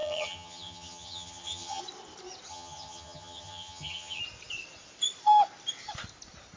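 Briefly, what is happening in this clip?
Dogs barking and whining up at monkeys in the trees.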